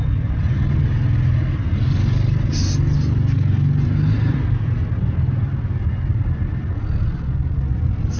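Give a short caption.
Steady low rumble of city traffic.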